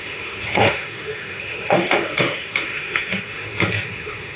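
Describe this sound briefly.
Light, irregular clicks and knocks.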